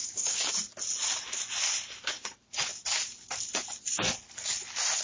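Plastic packaging crinkling and rustling in short, irregular rustles as a wig is handled and taken out of it.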